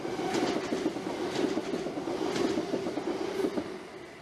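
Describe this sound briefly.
Passenger multiple-unit train running past at speed, its wheels clattering over the rail joints over a steady rumble and drone.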